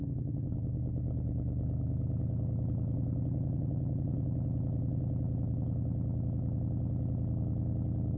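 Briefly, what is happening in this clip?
Audi S5's 4.2-litre V8 cold start.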